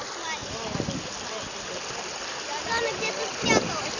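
Water running steadily over rocks in a shallow artificial cascade stream, with short bursts of voices over it, the loudest near the end.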